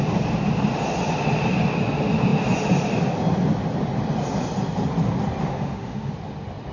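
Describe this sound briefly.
Odakyu Romancecar EXEα train running past at close range.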